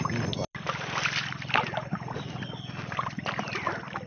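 Wooden paddle strokes dipping and splashing as a small canoe is paddled through still marsh water, with light knocks against the hull, over a steady low hum.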